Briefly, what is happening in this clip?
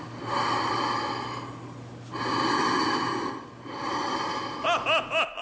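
Slow, heavy, rasping breaths, four long swells in a row, over a low steady hum.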